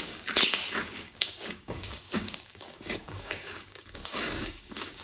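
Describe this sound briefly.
Hands squeezing, pressing and stretching a large lump of glossy slime, giving irregular wet squelches, crackles and pops.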